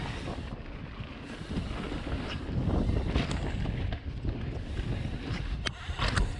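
Wind buffeting a chest-mounted camera's microphone over the rumble of mountain bike tyres rolling fast on a packed dirt trail, with a sharp clack from the bike about six seconds in.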